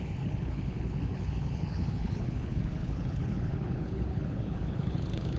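Petrol go-kart engines running steadily as several karts lap the track, a continuous low engine drone.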